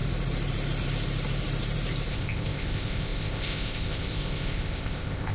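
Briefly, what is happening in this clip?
Beef tenderloin steak sizzling as it grills, with a few brief pops over a steady low hum.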